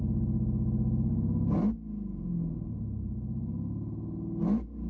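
Dodge Hellcat's supercharged 6.2-litre Hemi V8 being revved to purge a methanol-injection kit. It is held at high revs, drops back to idle about two seconds in, then gets a second short blip near the end.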